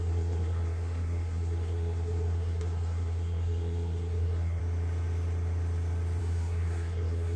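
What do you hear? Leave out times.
Tractor engine idling steadily, a constant low hum with no change in speed.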